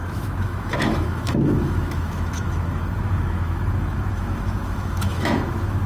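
Handling sounds of a plastic handheld barcode scanner and its USB receiver on a wooden tabletop: a few short knocks and rustles, the loudest a little under one and a half seconds in and another near the end, over a steady low hum.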